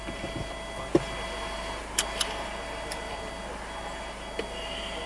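Steady low hum inside a stationary vehicle's cab, with a few small clicks and one sharper knock about a second in.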